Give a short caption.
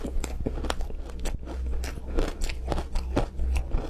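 Shaved ice topped with matcha and milk powder and passion fruit being bitten and chewed by the spoonful.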